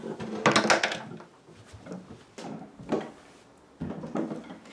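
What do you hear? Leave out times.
Kitchen handling sounds.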